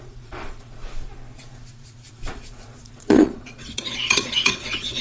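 Metal spoon in a ceramic bowl: a few faint clicks, one sharp knock a little past three seconds in, then the spoon scraping and clinking steadily against the bowl as a thick labneh sauce is stirred.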